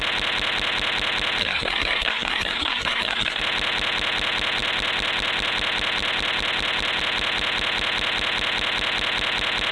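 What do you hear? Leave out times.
Small electric motor running steadily, a loud buzz with a rapid, even pulse.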